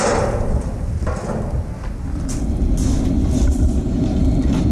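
A sudden loud knock with a short ring just after the start, then a steady low background rumble with a few faint clicks.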